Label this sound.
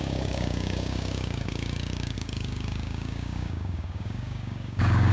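ATV engine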